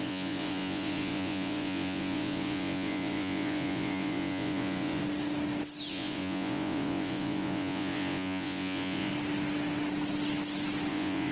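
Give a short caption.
Plywood double sizer trimming machine running steadily with a constant hum.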